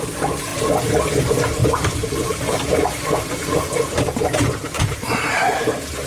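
Water rushing down the overflow pipes and splashing into an aquarium sump: a steady gurgling flow with many small splashes, driven by the filter pump turned down to about 2500–3000 litres per hour.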